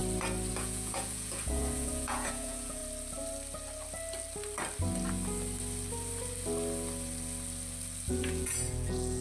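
Onion-tomato masala sizzling in oil in a steel kadai on a low flame while a steel spoon stirs and scrapes it. Sharp clinks of the spoon against the pan come every second or so, the loudest about eight and a half seconds in.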